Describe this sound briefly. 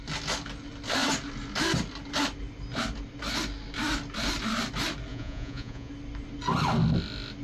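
Model-airplane servos whirring in short, repeated bursts as the control surfaces are moved from a pistol-grip transmitter.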